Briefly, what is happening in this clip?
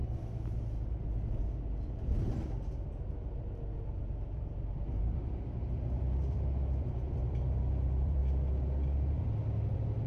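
The 2007 Scania OmniCity (CN230UB) bus in motion, heard from inside the cabin: a steady low diesel rumble from the engine and drivetrain.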